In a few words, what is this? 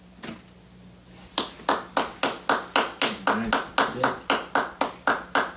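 clapping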